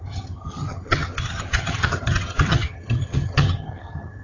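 Typing on a computer keyboard: a run of quick, irregular keystrokes that stops about three and a half seconds in.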